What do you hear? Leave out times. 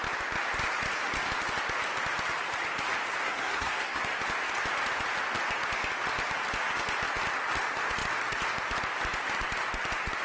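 Large audience applauding steadily.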